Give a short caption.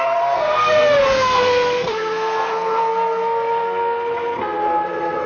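A racing car engine revving.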